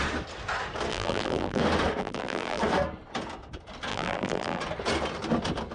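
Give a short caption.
Pieces of scrap metal tossed by hand from a trailer onto a scrap pile: a continuous, irregular run of clanking and crashing impacts.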